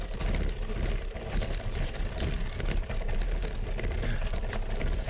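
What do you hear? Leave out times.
Road bike riding up a cobblestone climb: its tyres and frame rattle over the cobbles in a dense, irregular clatter, over a low rumble.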